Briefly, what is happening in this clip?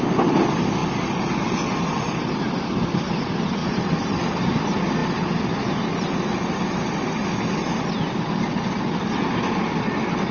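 Heavy truck engine running steadily, driving the truck-mounted hydraulic knuckle-boom crane as it lifts a portable cabin.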